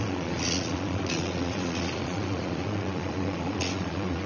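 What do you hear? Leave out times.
Grated raw potato being squeezed by hand to press the water out.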